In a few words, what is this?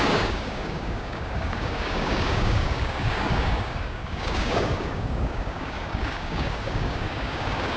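ocean waves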